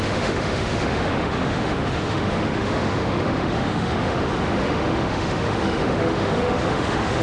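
Motorcycle at road speed: a steady roar of wind buffeting the microphone over the engine.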